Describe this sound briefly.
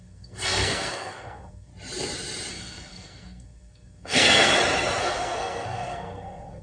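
A man breathing deeply and audibly.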